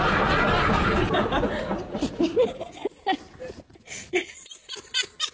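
People laughing, loudest in the first second or so, then fading to scattered short chuckles and small noises.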